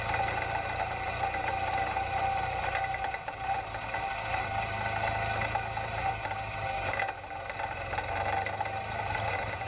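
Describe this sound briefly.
Twin-cylinder engine of a BMW GS adventure motorcycle running at a steady pace on a gravel track, heard from on board.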